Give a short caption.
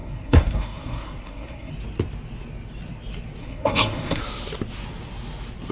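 Handling of a cardboard trading-card hobby box.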